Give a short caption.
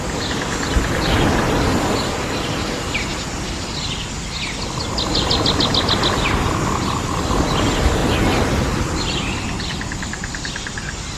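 Island nature ambience.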